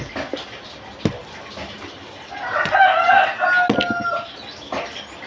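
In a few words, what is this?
rooster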